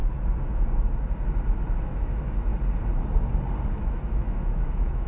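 Steady rumble of a car driving at speed, heard from inside the cabin: engine and road noise, heaviest in the low end.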